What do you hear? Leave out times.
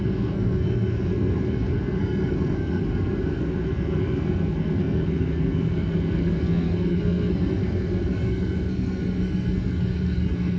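Airliner cabin noise while taxiing: the engines running at low power and the aircraft rolling make a steady low rumble.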